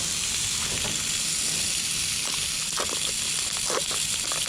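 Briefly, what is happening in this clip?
Beef burger patties sizzling on a flat-iron griddle over a propane camp stove, an even frying hiss.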